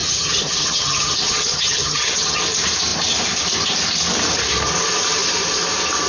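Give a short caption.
A cat eating close by, a steady run of wet licking and chewing noises as it works at food in a small dish.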